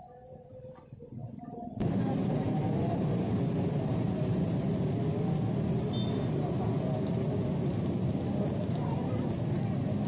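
Roadside street noise that starts abruptly about one and a half seconds in and then holds loud and steady: traffic mixed with an indistinct hubbub of voices.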